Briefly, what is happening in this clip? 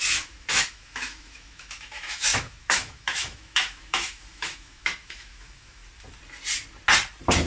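A plastic dough scraper scraping and tapping on a wooden worktop while bread dough is handled, in short irregular strokes.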